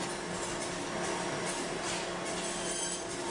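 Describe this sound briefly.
Food-processing plant machinery running: a steady mechanical hum under a continuous run of rapid metallic clinks and rattles.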